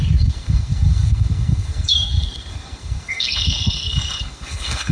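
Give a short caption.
A bird calling repeatedly.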